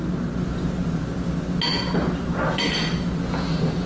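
A metal fork clinking twice against a plate, two short ringing clinks about a second apart.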